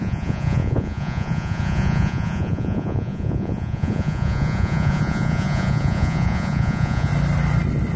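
Zero-turn riding mower engines running as the mowers drive around a course, a steady drone that grows louder from about halfway through as one mower comes close.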